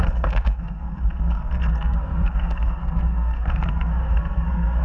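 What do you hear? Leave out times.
Mountain bike rolling fast down a dirt singletrack: steady wind rumble on the microphone over tyre noise, with frequent clicks and rattles as the bike jolts over bumps and rocks.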